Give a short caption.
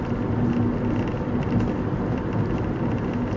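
Car driving, heard inside the cabin: steady tyre and engine rumble.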